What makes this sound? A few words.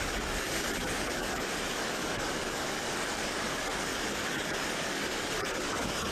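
surf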